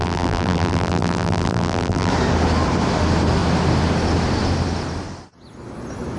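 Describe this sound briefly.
Road traffic: a steady rush of car engines and tyres with a low hum.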